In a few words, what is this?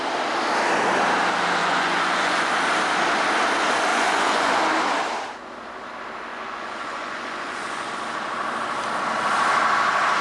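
truck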